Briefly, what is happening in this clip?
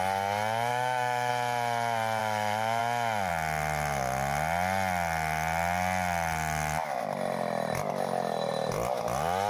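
Chainsaw ripping a jati belanda log lengthwise into a board. The engine runs hard under load.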